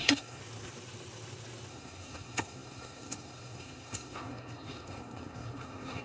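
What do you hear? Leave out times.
Lotus root slices simmering in soy sauce in a frying pan, with a metal ladle clinking against the pan now and then.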